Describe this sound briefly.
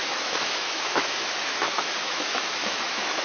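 Steady rush of falling water from a waterfall and creek.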